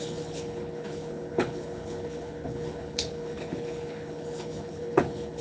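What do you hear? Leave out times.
Wooden spoon stirring thick white sauce gravy in a skillet, with scattered soft clicks and knocks.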